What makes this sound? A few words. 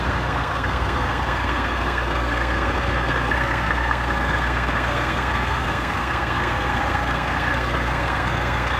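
truck engine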